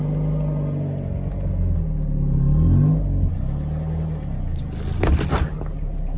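A car engine running low as the car creeps forward, its pitch rising and falling a few times. About five seconds in, a short burst of loud crunching and cracking as a watermelon splits under the front tyre.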